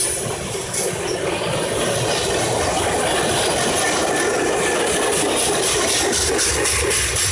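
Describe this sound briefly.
Freight train cars rolling past at close range: a steady loud rumble and rattle of steel wheels on the rails.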